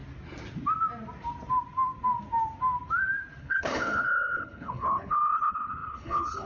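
A person whistling a tune of held, wavering notes that step up and down, starting about half a second in. A sharp knock sounds about halfway through.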